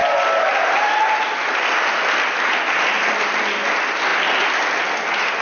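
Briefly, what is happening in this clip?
Concert audience applauding steadily, the clapping loud and even.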